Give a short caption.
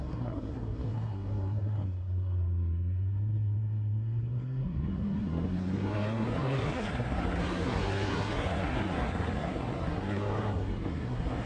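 Twin-turbo Nissan 350z's V6, through a 3-inch true dual exhaust, being driven hard: revving up and dropping back again and again through the gears, over heavy wind and road noise.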